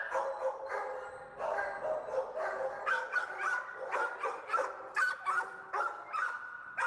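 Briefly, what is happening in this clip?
Several kennelled shelter dogs barking over and over, their barks overlapping in a dense, continuous din.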